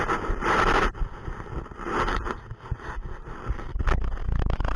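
Loud, rough rumbling and scraping noise on an action camera's microphone as the camera is bumped and shifted on the sand, growing heavier and steadier about four seconds in.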